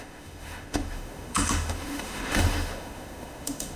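A few faint clicks from a computer keyboard and mouse, spaced about a second apart, with two quick clicks near the end.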